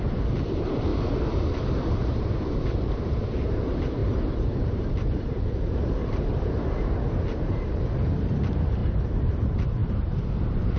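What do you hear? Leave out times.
Strong wind buffeting the microphone with a steady low rumble, over breaking surf.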